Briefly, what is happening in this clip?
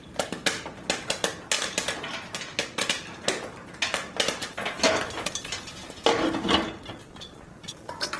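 Popcorn kernels popping in a pan.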